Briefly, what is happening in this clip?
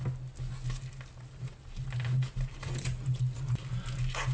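Plastic fork scraping and poking through saucy loaded fries in a cardboard carton: a run of small clicks and scratches.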